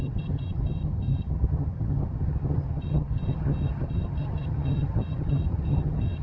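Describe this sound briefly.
Wind rushing over the microphone in flight.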